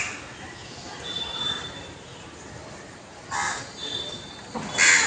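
Crow cawing three times, short harsh calls spaced a few seconds apart, with a thin high whistle-like note held briefly between them.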